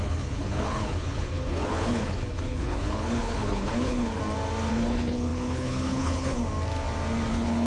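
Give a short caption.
Small race car's engine heard from inside the cockpit, revving up and dropping again and again as the car accelerates, lifts and changes gear through a cone slalom.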